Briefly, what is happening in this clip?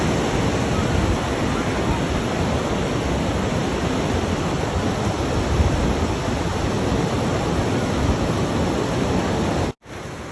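Ocean surf breaking on a sandy beach: a steady, even rush of waves.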